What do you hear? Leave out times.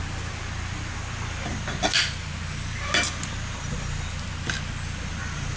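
Metal utensils clinking against cookware, with a few sharp clinks.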